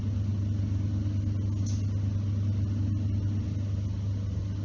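Steady low hum and running noise inside the passenger car of an ER9P electric train.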